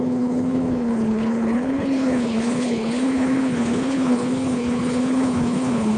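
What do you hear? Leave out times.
Turbocharged diesel engine of a Case IH MX285 Pro Stock pulling tractor running at steady high revs.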